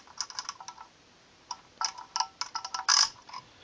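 A metal rod scraping and clicking inside the brush opening of a stopped, burnt-out vacuum cleaner motor: a run of sharp metallic clicks and scrapes, with the loudest click just after three seconds.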